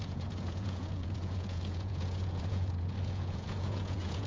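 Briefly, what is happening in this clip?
Heavy rain hitting the roof and windscreen of a moving car, heard from inside the cabin as a dense, steady hiss of drops over the low hum of the engine and tyres.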